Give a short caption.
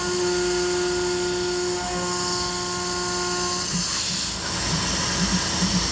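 DIY CNC router spindle milling an aluminium plate, with a steady high hiss throughout.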